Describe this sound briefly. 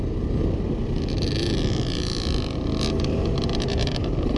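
Off-road vehicle engine running with changing revs.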